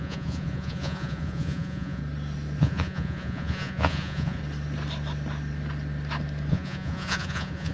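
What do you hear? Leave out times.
A generator running steadily, a constant low hum made of several steady tones. Over it come scattered light clicks and taps as buns, patty and plates are handled close to the microphone.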